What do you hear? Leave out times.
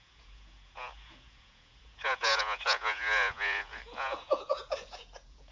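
Indistinct voices, unworded, in two short stretches.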